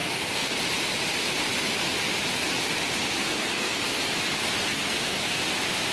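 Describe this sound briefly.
Waterfall in flash flood, muddy floodwater pouring over rock ledges in a loud, steady rush.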